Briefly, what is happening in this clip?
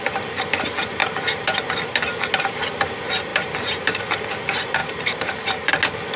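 Red sauce crackling and spitting in hot oil in a pan as it is stirred and spread with a wooden spatula.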